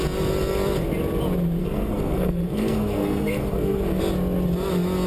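MG ZR 105 rally car's four-cylinder engine heard from inside the cabin, driven hard along a stage over steady road and tyre noise. The engine note steps down and climbs again several times as the car shifts and comes on and off the throttle.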